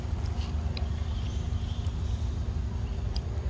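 Young macaque eating ripe mango close up: a few faint wet bites and mouth smacks over a steady low rumble.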